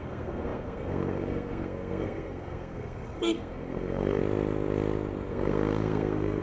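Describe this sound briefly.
Yamaha Mio i 125 scooter's single-cylinder engine running while riding, its pitch rising and falling several times as the throttle is opened and eased off.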